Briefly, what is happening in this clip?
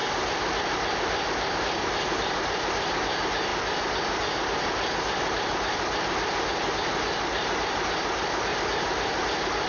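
Steady, unbroken noise of standing locomotives: an idling diesel locomotive engine close by, mixed with the hiss of a steam locomotive at rest.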